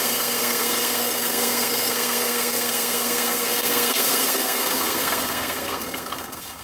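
Metal lathe running with a steady motor hum. A sharp click comes about three and a half seconds in; then the hum's tone drops away and the sound fades out as the spindle winds down.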